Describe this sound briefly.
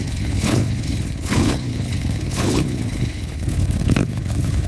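Buell Lightning's Harley-Davidson Sportster-based air-cooled V-twin being started for the first time after a rear head-gasket replacement: it stumbles in several short tries.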